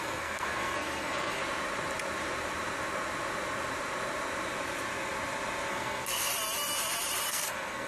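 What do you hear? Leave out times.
Steady hum of workshop machinery.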